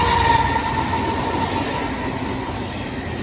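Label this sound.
freight train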